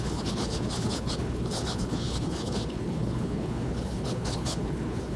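Paintbrush strokes on canvas, scrubbing oil paint on in short repeated swishes, over a steady low hum.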